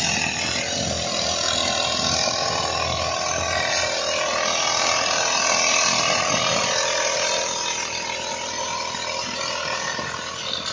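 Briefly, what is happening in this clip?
Petrol brush cutter running, its engine speed rising and falling as it cuts through long grass and weeds.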